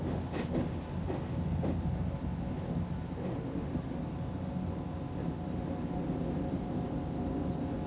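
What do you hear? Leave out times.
JR Nara Line electric train running, heard from the driver's cab.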